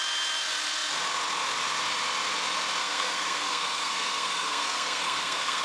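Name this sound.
hole saw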